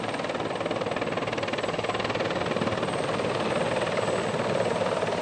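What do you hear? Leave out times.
Military helicopter noise: rotor and engine noise heard from inside the cabin.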